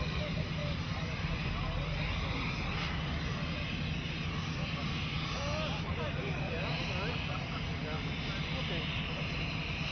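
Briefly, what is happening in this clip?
A large vehicle's engine idles with a steady low rumble.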